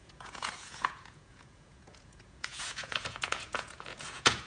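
A sheet of paper being folded and creased by hand, rustling and crinkling in short bursts with a few sharp crackles: a brief flurry about half a second in, then a busier run over the last two seconds.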